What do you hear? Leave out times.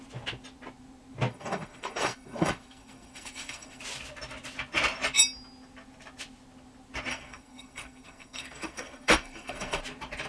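Hydraulic floor jack being pumped to lift a car: irregular creaks and clicks from the handle and lifting arm, over a faint low steady hum.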